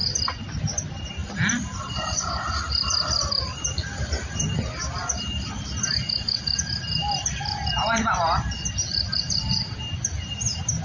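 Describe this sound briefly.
Outdoor insect and bird ambience: a steady high-pitched insect trill with short chirps repeating in groups, and a few bird calls.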